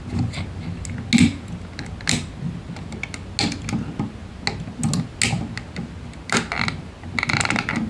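Irregular sharp clicks and light knocks from the plastic and die-cast parts of a Takara Masterpiece MP-36 Megatron figure as a section is carefully rotated and unfolded by hand, with a short stretch of scraping about seven and a half seconds in.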